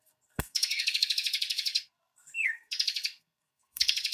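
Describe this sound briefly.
Bar-winged prinia (ciblek kristal) singing its rapid, dense buzzing trill.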